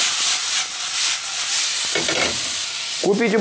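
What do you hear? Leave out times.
Drained canned red beans and browned onions sizzling in oil in a stainless steel frying pan, tossed and stirred so they scrape and patter against the pan.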